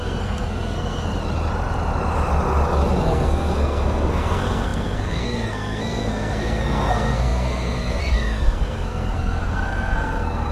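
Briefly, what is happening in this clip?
Triumph Tiger 800 inline-triple motorcycle engine running under way, with wind and road rumble and a high whine that rises and falls several times.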